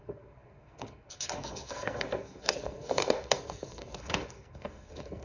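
Sheets of a printed paper packet rustling and crinkling as its pages are turned, a run of crisp rustles starting about a second in, loudest in the middle, dying down near the end.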